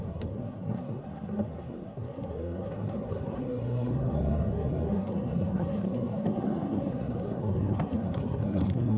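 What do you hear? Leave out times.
A car sitting with its engine running.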